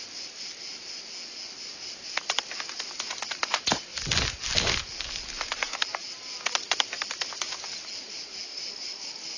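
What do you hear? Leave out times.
Steady high chirring of insects.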